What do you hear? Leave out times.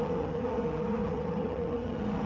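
Steady machine whine from a small motor.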